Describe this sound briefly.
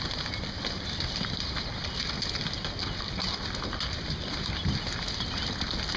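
Dairy cows grazing kale, tearing and crunching the stalks, heard as scattered crackles and clicks over a faint steady hiss.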